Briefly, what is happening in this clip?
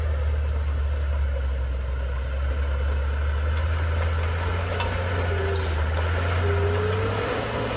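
Heavy diesel earthmoving machinery running steadily.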